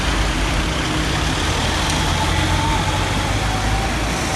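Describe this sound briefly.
Street traffic: low engine and tyre rumble of a city bus moving off and a car driving past.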